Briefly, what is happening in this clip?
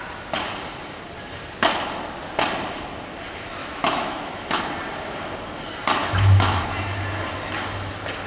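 A padel rally.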